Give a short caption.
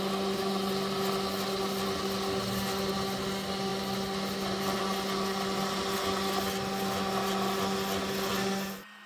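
Two Trees TTC450 CNC router spindle running steadily while its bit carves into plywood: a steady motor whine over a hissy cutting noise.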